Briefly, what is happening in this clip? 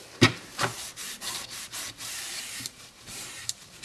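A cloth rubbed over freshly glued paper on an album cover to smooth it down: a run of short swishing strokes.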